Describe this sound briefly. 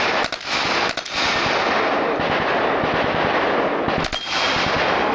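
Submachine gun fired on full auto in about eight short bursts of a few rounds each, spaced unevenly over a steady rushing background noise.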